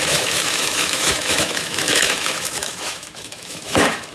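Clear plastic bag and packaged candies crinkling as a hand rummages through them, fading out after about three seconds, then one sharp knock at about four seconds.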